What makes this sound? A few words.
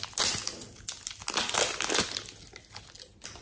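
zipper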